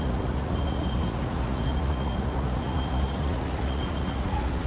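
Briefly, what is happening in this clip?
Steady outdoor city traffic noise with a low rumble.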